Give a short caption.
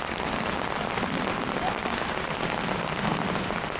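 Steady rain falling, with many sharp individual drop hits.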